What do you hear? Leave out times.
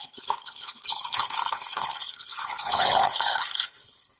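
Soy-sauce marinade poured in a thin stream over salmon roe in a glass container, splashing and trickling.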